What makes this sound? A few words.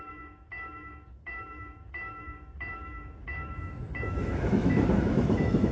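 train crossing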